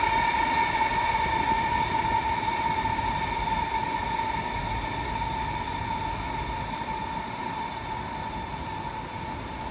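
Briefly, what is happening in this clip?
Chinese CRH high-speed electric train moving through a station.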